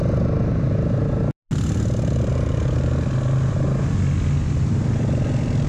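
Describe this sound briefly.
ATV engine running steadily under way on a dirt trail, heard close up from the riding quad itself.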